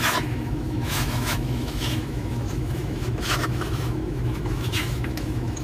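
Fingers pressing and turning fish fillets in dry breading in a plastic bowl: a few faint, soft, scratchy rustles at uneven intervals.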